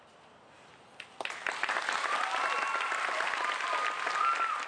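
Audience applauding and cheering, breaking out suddenly about one and a half seconds in, then cutting off abruptly near the end.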